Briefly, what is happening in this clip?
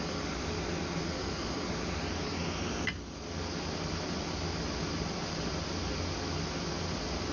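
MSR PocketRocket 2 canister stove burner running at full flame under a kettle of water, a loud steady gas hiss.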